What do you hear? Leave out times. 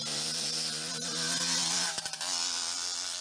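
Jawa 50 Pionýr moped's 49 cc two-stroke single-cylinder engine ridden hard off-road, revving up and easing off again and again, its note rising and falling. The throttle drops back briefly a few times.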